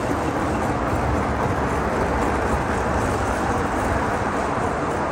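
Gauge 1 model freight train rolling past on its track, a steady running noise from the wagons' wheels on the rails.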